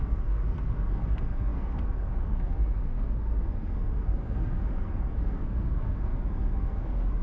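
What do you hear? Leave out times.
Steady low rumble of a car driving at a constant speed, heard from the car itself: tyre and engine road noise.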